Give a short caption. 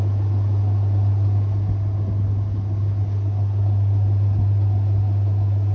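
Maytag Heritage top-load washing machine in its spin cycle, with wet towels pinned to the basket wall.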